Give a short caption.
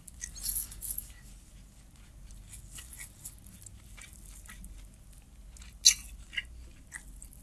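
Close-miked chewing of a mouthful of chicken biryani, eaten by hand: soft mouth and chewing noises with a few sharp clicks, about four in all, over a faint low hum.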